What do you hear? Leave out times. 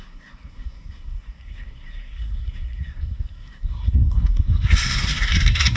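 Common myna calling.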